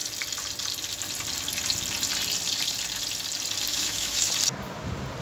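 Whole marinated chicken leg frying in oil in a pan on a slow flame: a steady, crackling sizzle. It cuts off suddenly near the end, leaving a quieter low background.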